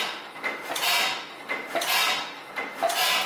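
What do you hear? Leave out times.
10 HP Schleicher Schumm slide-valve stationary gas engine running steadily on propane, its valve gear and mechanism giving a regular rhythm of sharp mechanical clacks.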